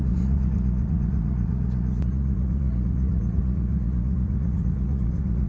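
Boat engine running steadily during a river crossing, a low, even drone.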